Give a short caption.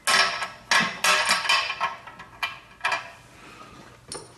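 Irregular metallic clicks and clinks as the retaining knob on a metal lathe's gear-side cover is unscrewed by hand and taken off.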